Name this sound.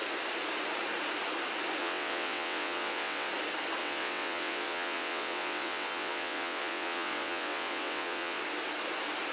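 rain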